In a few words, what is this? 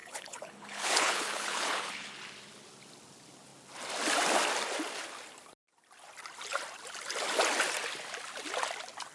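water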